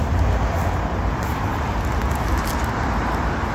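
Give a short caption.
Steady outdoor street noise: a continuous hum of distant traffic with a low rumble of wind on the microphone.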